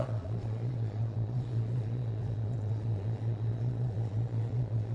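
Atosa two-door reach-in refrigerator running, a steady low hum from its motors with the evaporator fans on.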